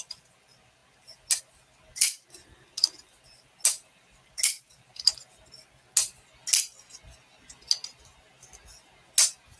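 Folding knife's blade being flicked open and snapped shut again and again: about a dozen sharp metallic clicks, unevenly spaced, as the blade breaks its detent, fires out and locks, then closes.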